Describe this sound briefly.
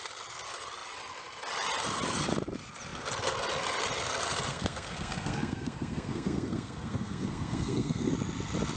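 Small electric motor and gears of a Sears 7.2 V radio-controlled 1957 Chevy toy car running, with its wheels rolling over rough asphalt.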